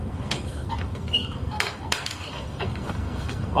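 Skis knocking against each other and the ski rack as a pair is pulled out: four or so sharp clattering knocks and clicks.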